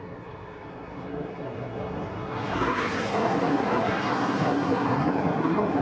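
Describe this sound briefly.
Lotus 38's Ford quad-cam V8 racing engine running hard with a raw, unsilenced note.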